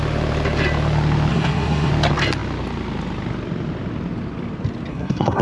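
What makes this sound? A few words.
air conditioner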